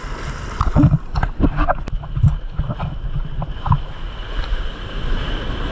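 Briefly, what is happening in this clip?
Seawater splashing and sloshing in the surf, with irregular sharp splashes over a low rumble of wind on the microphone.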